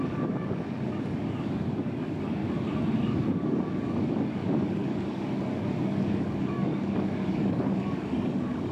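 High-speed catamaran ferry passing close, its engines giving a steady low drone with a faint hum over the wash of water, mixed with wind buffeting the microphone.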